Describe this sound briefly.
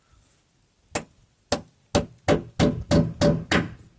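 Rustling and crinkling of an insulation sheet being pressed up under the floor.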